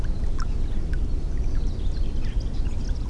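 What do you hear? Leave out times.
Water lapping and trickling against the side of a small boat, over a steady low rumble, with scattered faint clicks.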